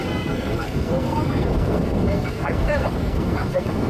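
A person talking in Vietnamese over a steady low rumble of surf and wind on the microphone.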